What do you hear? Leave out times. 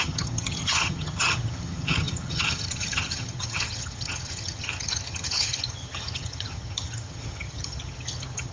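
Close-up crunching of Quest protein potato chips being bitten and chewed, in three bouts of sharp crackly crunches with quieter stretches between.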